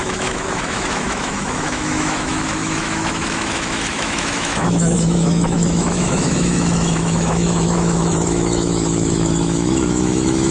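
Motorcycle engine running on the move with road and wind noise. About halfway the sound changes abruptly to a steadier engine note, which rises in pitch near the end as the engine speeds up.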